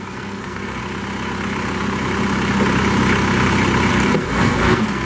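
Kubota diesel engine of a Moffett M5500 truck-mounted forklift running steadily while its hydraulics tilt and side-shift the mast, getting gradually louder. A single knock sounds near the end.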